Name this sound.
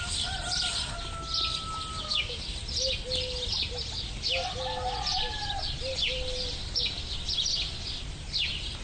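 rooster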